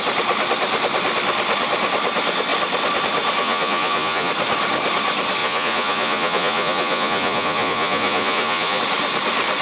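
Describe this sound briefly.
Bell 206 helicopter running on the ground with its main rotor turning: a steady rapid blade chop over turbine noise, with a high turbine whine that slowly falls in pitch.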